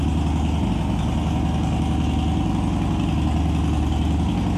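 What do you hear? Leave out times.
Harley-Davidson Dyna's air-cooled Twin Cam 96 V-twin idling through a two-into-one aftermarket exhaust, running on a newly installed ThunderMax ECU's base map.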